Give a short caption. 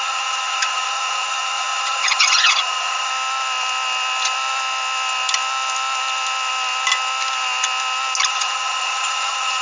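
Scattered sharp clicks and taps of a wrench and hands working the hydraulic hose fittings on a Yanmar B22 mini excavator, during a repair of a leaking hose. Under them runs a steady, faint, high-pitched hum.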